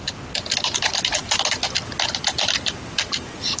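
Typing on a computer keyboard: a quick, uneven run of keystrokes that stops shortly before the end.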